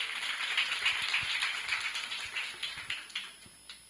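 Audience applauding, many hands clapping at once, with the clapping fading out near the end.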